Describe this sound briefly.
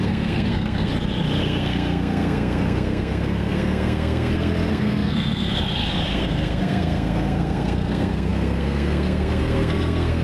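Racing go-kart engine heard from the driver's seat, its revs climbing and dropping over and over as the kart laps the track.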